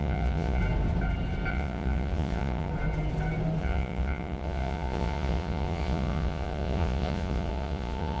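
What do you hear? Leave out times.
Kintetsu Utsube Line train's nose-suspended (tsurikake) traction motors whining over a low running rumble.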